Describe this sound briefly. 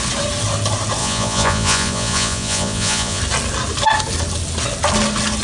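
A wooden spoon stirring flour into hot oil in an enameled Dutch oven, the roux for a gravy frying with a soft sizzle.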